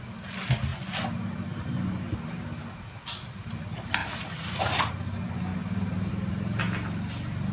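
Felt pieces being handled and shifted over a felt work surface: several short soft rustles over a steady low hum.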